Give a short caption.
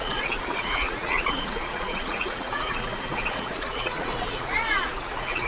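A night chorus of frogs: short croaking calls repeated rapidly and evenly, over a steady high-pitched tone.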